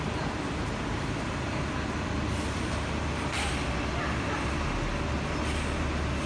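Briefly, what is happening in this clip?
Double-decker bus's Cummins L9 Euro 6 diesel idling with a steady low rumble under a roofed terminus.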